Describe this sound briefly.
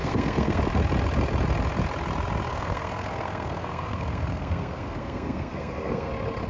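Kalmar DCD 200-12 LB forklift's turbocharged diesel engine idling steadily.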